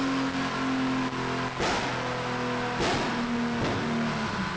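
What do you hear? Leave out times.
Big-single-turbo Toyota 2JZ-GTE inline-six running hard on a chassis dyno.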